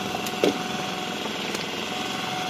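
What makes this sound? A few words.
motor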